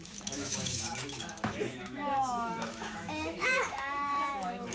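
Small plastic LEGO bricks clattering and clicking as a child's hands rummage through a plastic bag full of them, with one sharp click about one and a half seconds in.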